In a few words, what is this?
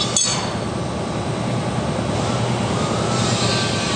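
mechanical noise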